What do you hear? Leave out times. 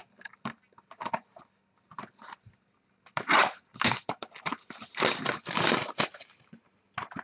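Plastic wrapping on a sports trading card box being torn open and crinkled by hand, in irregular crackling bursts.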